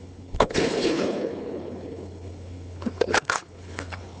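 A single rifle shot from a Ruger American Predator Gen 2 in .223 Remington fitted with Ruger's radial muzzle brake: one sharp crack with a long echo trailing off over a second or so. A quick run of sharp clicks follows about three seconds in.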